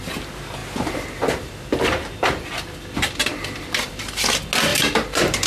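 Irregular small clicks and taps of hands handling a record turntable, sparse at first and coming quicker in the last second or two.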